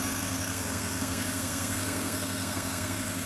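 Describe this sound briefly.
Oxygen facial machine's air pump running with a steady hum, as its pen-shaped oxygen spray gun hisses a fine mist of product onto the skin.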